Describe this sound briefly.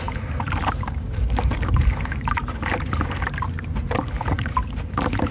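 A chunk of dry white sand-cement crumbled by hand over a basin of water: gritty crunching, with a patter and trickle of grains and crumbs falling into the water.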